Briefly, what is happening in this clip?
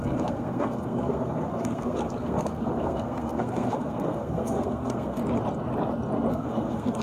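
GE dishwasher running mid-cycle: a steady rush of water spraying and sloshing inside the tub.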